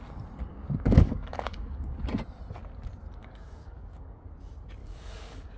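Car doors being handled: a solid thump about a second in, then a few lighter knocks and clicks, and a short hiss later on.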